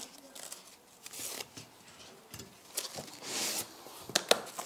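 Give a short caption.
Unboxing packaging being handled: cardboard box flaps and lids, foam sheeting and bubble wrap rustling and crinkling irregularly, with sharp knocks and scrapes of parts and cardboard between.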